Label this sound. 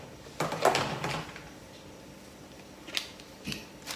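kitchen tongs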